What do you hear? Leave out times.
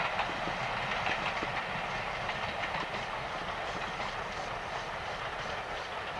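LMS Ivatt Class 2MT 2-6-0 steam locomotive No. 46512 hauling a train of coaches past and away, its wheels clattering over the rail joints. The sound fades steadily as the train moves off into the distance.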